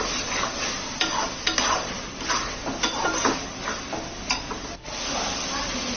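Thick spice paste with fermented dried fish sizzling in oil in a metal karai while a metal spatula stirs and scrapes it, clicking against the pan every second or so. The masala is being fried down until the oil comes up to the top.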